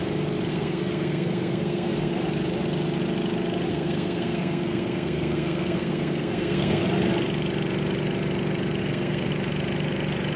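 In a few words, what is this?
engine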